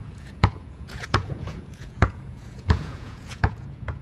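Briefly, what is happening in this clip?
Basketball bouncing on a concrete court.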